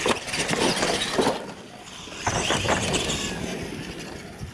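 Radio-controlled monster trucks racing over wooden jump ramps on dirt: a noisy clatter of knocks as they hit the ramps and crash down. It cuts off sharply about one and a half seconds in and is followed by a quieter stretch of similar noise.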